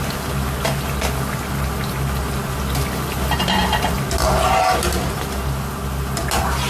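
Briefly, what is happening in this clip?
Potato and onion pakoras deep-frying in hot oil in a wok with a steady bubbling hiss.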